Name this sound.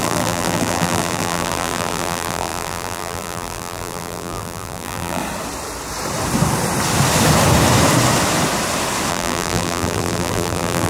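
ocean waves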